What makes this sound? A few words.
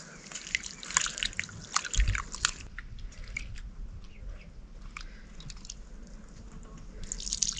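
water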